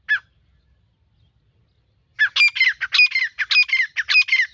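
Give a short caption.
Grey francolin (teetar) calling.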